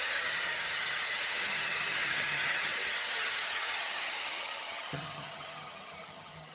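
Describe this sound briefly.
Angle grinder working a solid stainless steel bar: the motor whines up to speed and runs with a dense, steady grinding noise.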